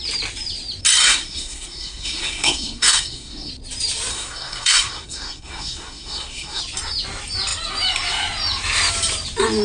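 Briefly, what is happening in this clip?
A hand trowel scraping and knocking against a terracotta pot as potting soil is scooped out, giving irregular sharp scrapes and clicks. A steady run of quick, high chirps goes on in the background.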